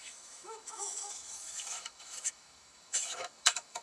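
Pencil scratching across a hollow wooden door's surface as it is swung around on a wooden trammel strip pivoting on a screw, drawing a semicircle. Faint at first, with a few short, louder scratchy strokes from about three seconds in.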